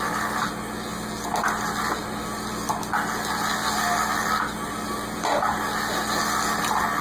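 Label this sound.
cat toy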